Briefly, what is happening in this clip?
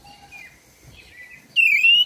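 Black-breasted oriental magpie-robin (kacer) singing.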